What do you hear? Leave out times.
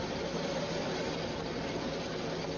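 A steady mechanical drone: constant noise with several held low tones that neither rise nor fall.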